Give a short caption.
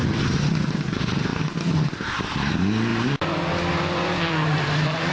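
Rally car engines at hard throttle on a tarmac special stage, in a run of separate passes.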